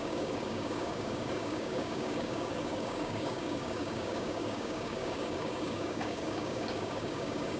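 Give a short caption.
Steady mechanical hum with hiss, even throughout, with a few faint clicks.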